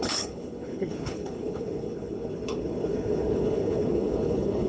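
Steel blacksmith tongs clink sharply once as they are picked up off the workbench. Under them runs a steady low roar of workshop machinery, with a couple of faint ticks later on.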